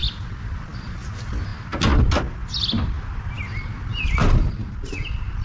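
Two heavy clunks of a Ford pickup's hood being worked, about two and a half seconds apart, the hinges freshly sprayed with lubricant after they had started squeaking. Small birds chirp between them.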